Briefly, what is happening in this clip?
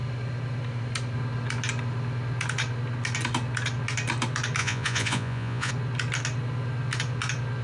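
Typing on a computer keyboard: a run of irregular key clicks, entering a line of text into a word processor.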